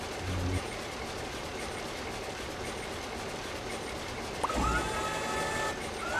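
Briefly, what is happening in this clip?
Steady vehicle running noise.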